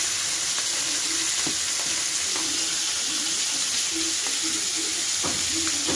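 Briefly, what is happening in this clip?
Pumpkin leaves, red lentils and fish simmering in a wide pan with a steady sizzling hiss.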